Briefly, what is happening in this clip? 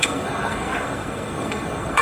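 A few sharp metallic clinks from circlip pliers, a snap ring and a steel-backed brake disc being worked on a tractor's brake hub.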